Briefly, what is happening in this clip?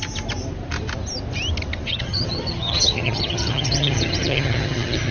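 Mugimaki flycatcher singing in quick runs of high chirps and trills.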